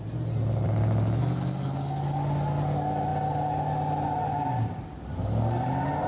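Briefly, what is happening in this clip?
Car engine revved hard.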